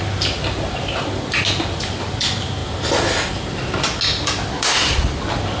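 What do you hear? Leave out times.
Chopsticks and a metal ladle clinking and tapping against a steel pot and a ceramic bowl while soup is served and eaten, many separate sharp clicks, over a steady fan hum.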